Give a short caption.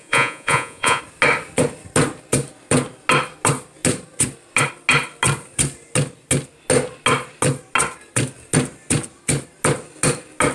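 Wooden pestle pounding Thai chili peppers and garlic in a deep clay mortar, crushing them for a som tum dressing.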